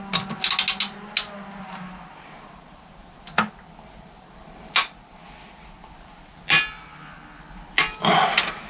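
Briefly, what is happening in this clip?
A socket wrench clicking and clinking on the cylinder head bolts as they are angle-tightened a further 90 degrees.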